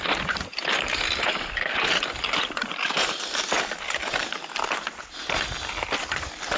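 Hiking footsteps crunching on loose volcanic stones at a walking pace, mixed with the clicks of walking sticks striking the rocks.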